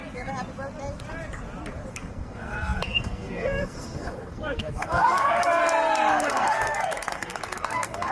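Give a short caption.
Baseball crowd and players talking and calling out.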